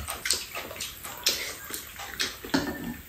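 Close, quiet eating sounds: people chewing and slurping paprika japchae glass noodles, with small clicks of chopsticks and spoons against bowls, and one louder click near the end.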